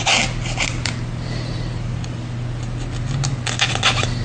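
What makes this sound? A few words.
brush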